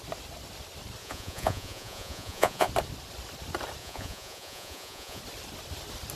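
Small plastic clicks and ticks from a small screwdriver working at the plastic battery cover of an RC car transmitter, the loudest a quick run of three clicks about two and a half seconds in. Low wind rumble on the microphone runs underneath.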